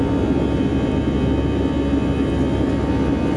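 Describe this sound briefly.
Airbus A320 engines at takeoff thrust heard from inside the cabin: a steady, loud roar with a constant high-pitched whine over it, through the liftoff and initial climb.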